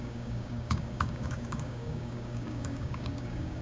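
Typing on a computer keyboard: a quick run of key clicks about a second in, then a few scattered keystrokes.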